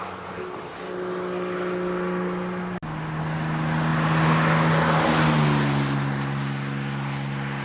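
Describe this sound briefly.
Cars passing at speed on a race track, one after another: three loud pass-bys, each engine note peaking and dropping in pitch as the car goes by.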